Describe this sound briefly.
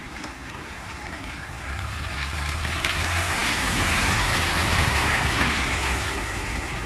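A car driving past on a wet street: tyre hiss on the wet road.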